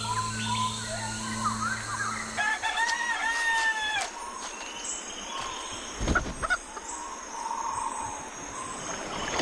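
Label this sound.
rooster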